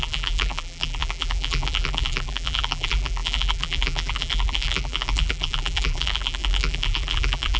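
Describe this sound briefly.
Steady typing on a KBD67 Lite R2 65% mechanical keyboard fitted with lubed and filmed C3 Equalz Tangerine V2 linear switches, Durock V2 stabilisers, DCS Sleeper keycaps, case foam and a silicone gasket, giving a dense run of keystrokes.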